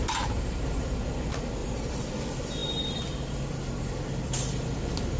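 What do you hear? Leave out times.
Cooking-stall background: a steady low rumble.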